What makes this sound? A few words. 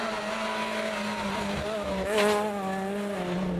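rally car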